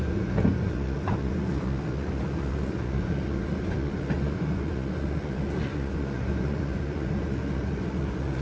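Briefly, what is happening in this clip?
A steady low hum, like a fan or motor running.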